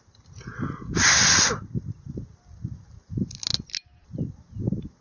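Two sharp puffs of breath blown close to the microphone, one at the start and a longer one about a second later, over low, irregular thumps of handling or wind noise.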